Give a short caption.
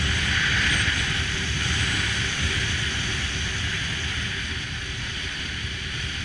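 Motorcycle engine running steadily on the move, with wind rushing over the microphone.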